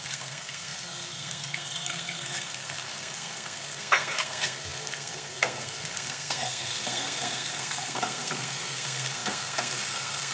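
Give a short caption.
Diced cauliflower, onion and carrot sizzling in oil in a non-stick frying pan while being stir-fried with a spatula. The sizzle runs steadily.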